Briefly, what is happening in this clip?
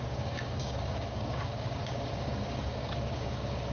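A handful of sharp clicks of wooden chopsticks against a takeout food box while food is picked up and eaten.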